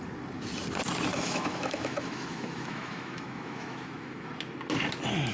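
Small plastic clicks and rubbing as a replacement washer fluid level sensor is worked into its rubber grommet in the washer reservoir, about half a second in. A sharp knock comes about four and a half seconds in as the sensor is pushed home.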